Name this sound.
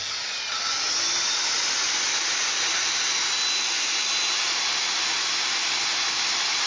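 angle grinder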